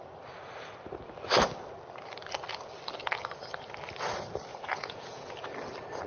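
A Boston Terrier gives one short, sharp snort through its flat nose about a second in, then makes a run of small wet mouth clicks and licking sounds.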